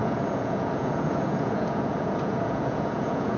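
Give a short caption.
Steady city street noise: traffic running by in a continuous wash, with people's voices mixed in.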